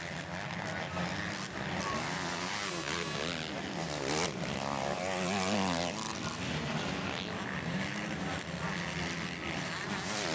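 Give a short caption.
Several motocross bikes racing past, their engines revving up and down through corners and gear changes, the pitch rising and falling over the steady drone of more bikes on the track.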